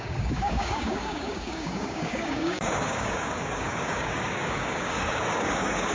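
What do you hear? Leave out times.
Sea waves and surf: wind over choppy water with wind buffeting the microphone.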